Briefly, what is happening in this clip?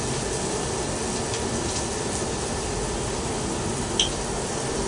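Steady rushing background hum.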